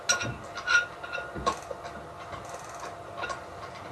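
Irregular light clicks and taps from hands handling the parts of a small resin 3D printer, with a faint steady tone under them.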